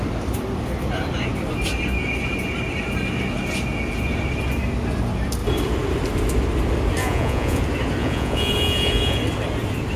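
Busy street-market ambience: indistinct crowd chatter over a steady low rumble of road traffic, with scattered clicks and a couple of brief high steady tones.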